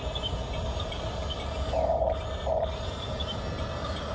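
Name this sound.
toy motor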